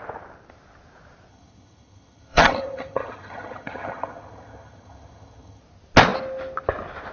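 Two shots from a Browning Fusion Gold semi-automatic shotgun, about three and a half seconds apart, each followed by a short ringing tone as it dies away.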